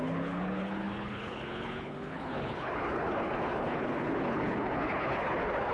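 Drag-racing go-kart engine running hard. Its pitch rises steadily over the first two seconds, then gives way, from about three seconds in, to a louder, steady rushing roar as the kart speeds away.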